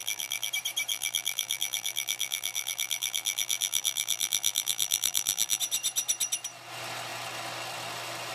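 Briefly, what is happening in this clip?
Metal lathe running in reverse while a carbide tool cuts the back of a live steam locomotive wheel's flange: a steady run with a high ringing singing tone that grows louder.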